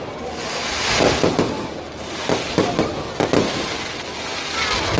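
Aerial fireworks shells bursting overhead: about ten sharp bangs in quick clusters of two or three, with a swelling hiss between the clusters.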